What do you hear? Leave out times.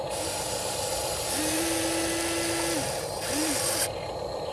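Electric motors of a Huina 1593 RC excavator whining as its arm and bucket move, over a steady hum. The whine comes in several spells: it rises, holds level and drops each time.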